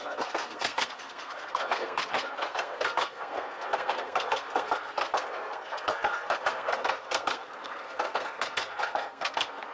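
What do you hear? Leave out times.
Miniature railway train running along its track, heard from inside an open carriage: a steady running rumble broken by many sharp, irregular clicks and knocks as the wheels clatter and the carriage rattles.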